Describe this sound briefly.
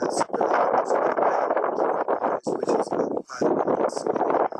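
Wind buffeting the camera microphone in an open yacht cockpit.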